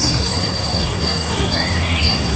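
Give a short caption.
Small birds chirping and calling in short, high-pitched notes, some sliding downward, scattered throughout, over a steady low background rumble.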